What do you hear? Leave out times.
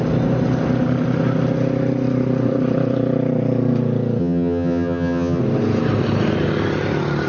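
Ceccato Aries rollover car wash in its brush pass.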